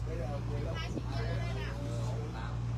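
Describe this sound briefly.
Tour boat's engine running with a steady low drone, under voices talking.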